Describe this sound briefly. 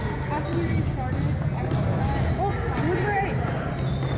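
A basketball being dribbled repeatedly on a hardwood gym floor, amid the voices of players and spectators.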